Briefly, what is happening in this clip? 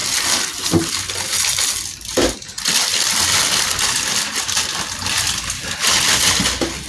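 Plastic packaging crinkling and rustling as it is handled and pulled off a new prosthetic leg liner.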